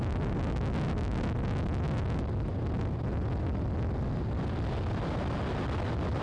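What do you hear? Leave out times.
Loud, rough wind buffeting the microphone close under a rope tornado.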